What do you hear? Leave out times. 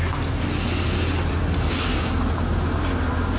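Hands flexing and folding a heavy vegetable-tanned leather holster blank.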